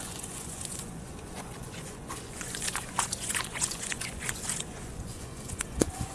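Wet sand-cement and charcoal mud squeezed and crumbled by hand in a basin of muddy water: soft squelching with scattered gritty crackles that bunch up around the middle, and a sharp click near the end.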